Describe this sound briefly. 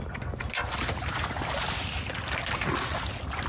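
Shallow muddy water sloshing and splashing as a plastic basket is scooped and swished through it, over a steady low rumble.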